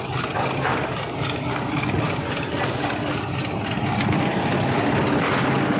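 An engine running steadily with a low pulsing beat, growing louder toward the end, with a short hiss about two and a half seconds in.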